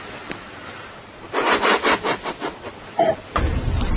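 A quick run of about eight rasping scratches over a second or so. Near the end a steady hum starts, with a short high mew over it.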